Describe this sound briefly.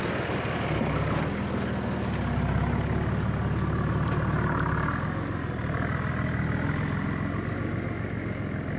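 A four-wheel drive's engine running at low revs as the vehicle crawls over a rough dirt track and a fallen log.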